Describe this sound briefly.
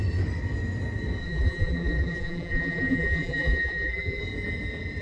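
Freight train flatcars rolling past with steel wheels squealing in a steady high tone over a low rumble of wheels on rail.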